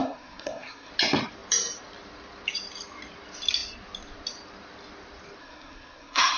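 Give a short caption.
Metal utensils clinking and scraping against a stainless steel mixing bowl in irregular strokes, the bowl ringing briefly after the first clinks.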